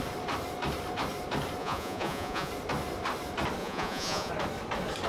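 Running footfalls pounding a treadmill belt, about three a second, over the steady whine of the treadmill's motor.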